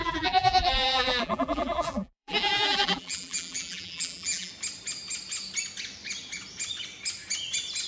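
A sheep bleats twice in a wavering, quavering voice. Then birds chirp in quick repeated high notes for several seconds. A low rushing, watery noise comes in just before the end.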